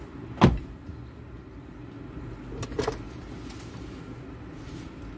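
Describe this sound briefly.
Steady low hum inside a pickup truck's cabin.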